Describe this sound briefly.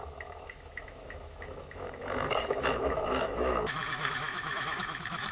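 Water rushing and gurgling past an underwater camera that is being pulled through the water behind a fishing lure.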